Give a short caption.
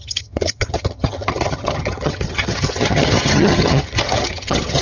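Packaging being unwrapped by hand.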